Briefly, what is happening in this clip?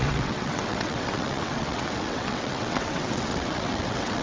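Wind rumbling on the microphone over a steady rush of water.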